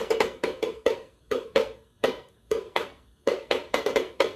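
Red plastic Solo cups tapped and knocked in a quick, repeating cup-game rhythm, about three to four sharp hits a second.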